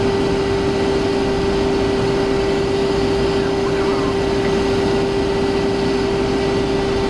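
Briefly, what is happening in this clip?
Steady cockpit noise of a Cessna Citation XLS business jet in the climb: an even rush of airflow and engine hum with one constant drone.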